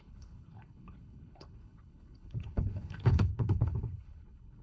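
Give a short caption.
Kayak being paddled on a lake: a steady low wind rumble with scattered light taps and drips.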